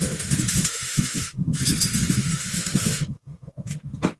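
Two bursts of hissing, like air or a spray, each about a second and a half long, followed by a few light clicks and taps near the end.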